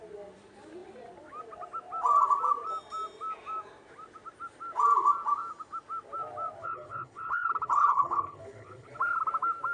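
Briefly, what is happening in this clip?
Caged zebra dove (perkutut) singing: phrases of rapid, trilling coo notes broken by louder, fuller notes, repeated over and over with short pauses between phrases.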